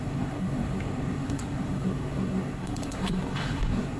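A few faint computer clicks, a handful of short taps about one and a half seconds in and again near the end, over a steady low hum of room tone.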